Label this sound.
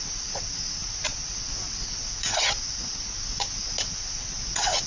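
fork on pot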